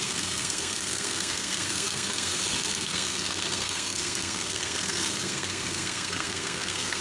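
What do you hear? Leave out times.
Sweet potato leaves sizzling in hot oil in a wok as they are stir-fried with a wooden spatula: a steady loud hiss over a constant low hum, with a few light knocks of the spatula.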